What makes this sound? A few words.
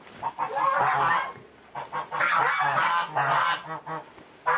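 goose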